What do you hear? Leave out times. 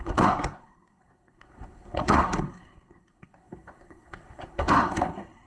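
Impact punch-down tool snapping as it seats and trims twisted-pair wires into the terminals of a Cat6 patch panel.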